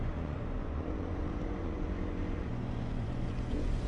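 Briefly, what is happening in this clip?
KTM 350 Six Days dirt bike's single-cylinder four-stroke engine running under load, its pitch rising and falling with the throttle as it rides along singletrack.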